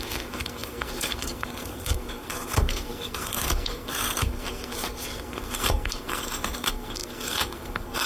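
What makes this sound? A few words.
carving knife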